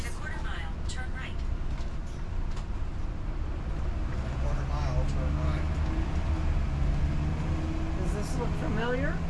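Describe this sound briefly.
Motorhome engine and road noise heard inside the cab while driving: a steady low drone.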